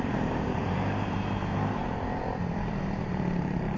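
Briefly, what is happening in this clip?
Honda Click single-cylinder automatic scooter engine running under way.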